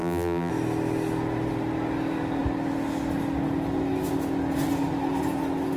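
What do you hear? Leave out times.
Steady mechanical hum of a running motor, with a few faint light clicks as metal cookie cutters are handled.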